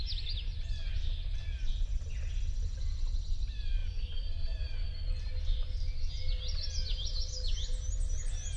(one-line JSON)
{"title": "Washington, NJ, USA - penn swamp dawn", "date": "2007-04-15 05:00:00", "description": "I've spent many an hour beside this swamp recording dawn choruses; this is located deep in the heart of the pine barrens. A barred owl hoots and calls (\"who cooks for you>?) in this five minute excerpt of an hour-long recording.", "latitude": "39.69", "longitude": "-74.63", "altitude": "16", "timezone": "GMT+1"}